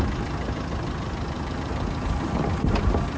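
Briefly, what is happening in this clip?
Suzuki Jimny driving slowly over a snow-covered track, heard close to its front wheel: the engine running, with the tyres rolling through snow and scattered sharp clicks and knocks.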